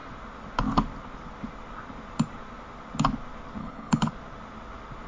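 Computer mouse clicking, faint and unevenly spaced: about eight clicks, several in quick pairs.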